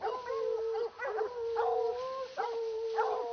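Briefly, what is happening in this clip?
Hunting hounds baying on a black bear's trail, a steady run of overlapping barks and drawn-out bawls from several dogs: the pack is running the bear close behind it.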